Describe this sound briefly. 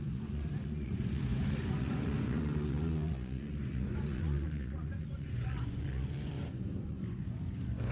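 230cc dirt bikes racing on a motocross track, their single-cylinder engines revving up and down through the gears as they pass, with the pitch rising and falling again and again.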